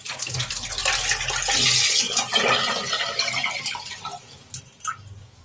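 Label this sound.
pouring water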